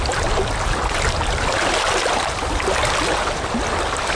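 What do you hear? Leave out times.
Running water in a goldfish aquarium gurgling and splashing unevenly, with a low rumble underneath.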